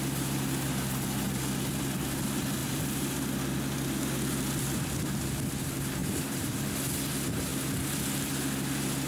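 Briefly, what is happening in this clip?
Combine harvester's diesel engine running steadily under load as it cuts lodged rice, a constant pitched drone.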